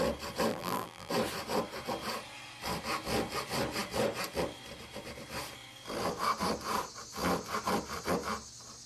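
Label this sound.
hand saw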